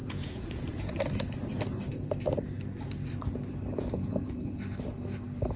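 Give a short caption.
A young kitten suckling kitten replacement milk from a plastic feeding bottle, making scattered wet smacking and clicking sounds at the nipple.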